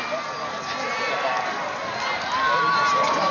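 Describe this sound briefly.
Indistinct voices of people around the ring, over the hoofbeats of a pony cantering on a sand arena.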